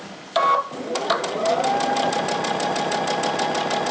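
Electric sewing machine starting about a second in: its motor whine rises briefly, then holds steady under a rapid, even ticking of the needle stitching a fabric hem.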